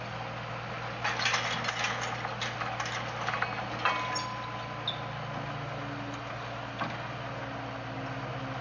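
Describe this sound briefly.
Truck-mounted well-drilling rig's engine running steadily.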